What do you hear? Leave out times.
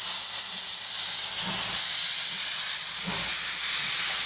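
Steam locomotive C11 325 sounding its whistle: a long chord blast whose pitch drops as it ends.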